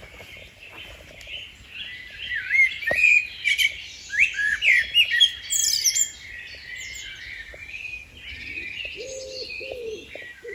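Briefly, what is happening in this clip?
Garden birdsong: several small birds chirping and trilling.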